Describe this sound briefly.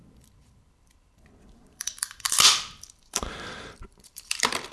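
Walnut shell cracking in bare hands.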